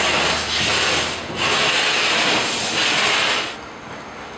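Plasterboard being cut and trimmed by hand: a series of scraping strokes along the board, roughly one a second, which stop a little before four seconds in.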